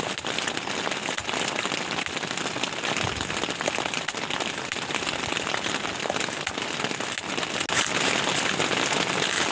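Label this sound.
rain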